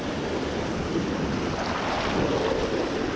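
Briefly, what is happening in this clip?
Steady rush of whitewater around a fishing kayak as it is paddled down through a river rapid.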